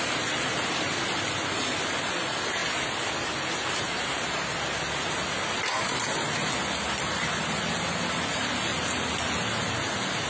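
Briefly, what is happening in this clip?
Steady rain and rushing runoff water.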